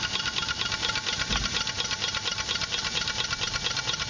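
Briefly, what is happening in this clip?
Hand-made 1-inch-scale live steam traction engine running on compressed air, giving a steady, rapid stream of exhaust beats.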